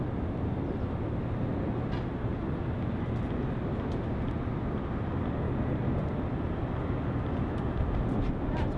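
Steady low rumble of street traffic, with a few faint clicks toward the end.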